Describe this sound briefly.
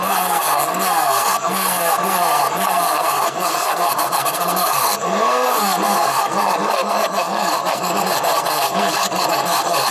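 Small benchtop wood lathe.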